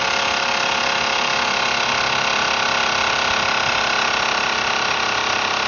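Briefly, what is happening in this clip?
Handheld portable air compressor inflating a bicycle's rear tyre.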